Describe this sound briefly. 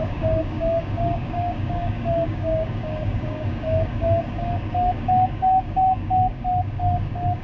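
Glider's audio variometer beeping in repeated pulses over steady cockpit air noise.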